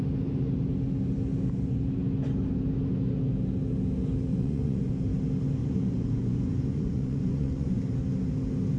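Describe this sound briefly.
Steady cabin drone of a McDonnell Douglas MD-88 in flight: its rear-mounted Pratt & Whitney JT8D turbofans hum under a rush of air.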